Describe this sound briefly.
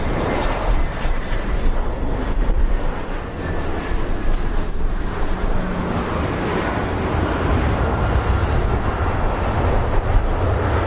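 Airbus A321 jet airliner's engines on approach and landing: a loud, steady jet roar with a low rumble and a faint whine that slowly falls in pitch.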